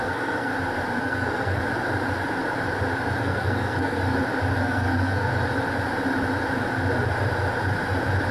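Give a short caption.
Cockpit noise of a Beechcraft King Air in cruise descent: a steady drone from its twin PT6A turboprop engines and propellers.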